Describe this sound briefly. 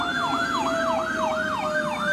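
Fire truck sirens from an aerial ladder truck approaching and passing.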